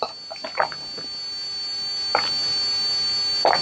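A person drinking from a plastic cup: a few short soft gulps and swallows in the first second or so, and a couple more near the end, over a faint steady high whine.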